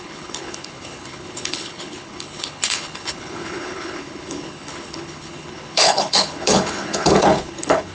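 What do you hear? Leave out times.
Hard plastic clicks and knocks as USB memory sticks are handled and pushed into the ports of a USB 3.0 hub: a few scattered clicks.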